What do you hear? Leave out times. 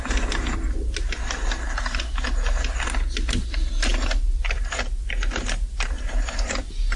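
Typing on an HHKB Professional 2 keyboard with Topre switches.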